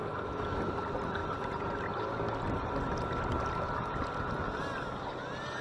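Model Oakley lifeboat under way, heard from on board: a steady motor whine over water rushing along the hull and wind on the microphone. About five seconds in, a wavering whine that glides up and down begins.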